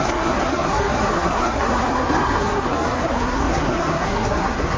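Steady road and tyre noise heard inside the cabin of a Honda N-VAN kei van driving along a highway.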